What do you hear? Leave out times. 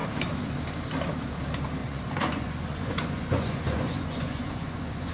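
Garbage truck's diesel engine idling, a steady low rumble, with scattered sharp clanks.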